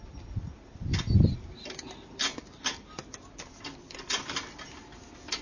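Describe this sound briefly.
Hands smoothing and pressing repair tape onto a chrome motorcycle muffler: irregular crinkling, rubbing and small clicks.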